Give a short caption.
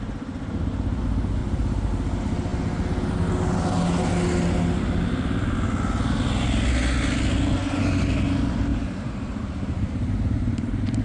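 Motor vehicle noise: a steady low rumble.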